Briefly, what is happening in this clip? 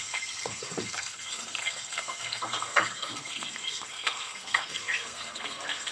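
Ghee and a little oil heating in a pot over a gas flame, crackling with irregular small pops over a steady hiss.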